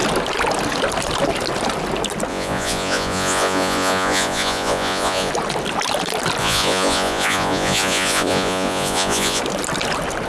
Soundscapes > Nature
Sea waves crashing against rocks. Recorded near water with a Zoom H1 essential.